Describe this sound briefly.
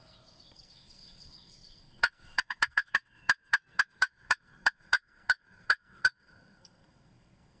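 Turkey call worked with a wooden striker, imitating a hen: a run of about ten loud two-note yelps.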